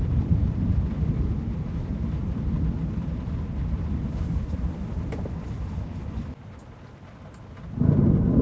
thunder recorded whilst inside my house